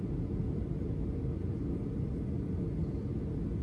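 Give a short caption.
Steady cabin noise of a Boeing 737-800 airliner on approach to land: engine and airflow noise, low and even, with no change in level.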